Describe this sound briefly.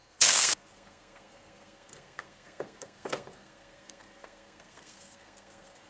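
Pneumatic Venturi solder extractor blowing short blasts of compressed air as its button is pressed.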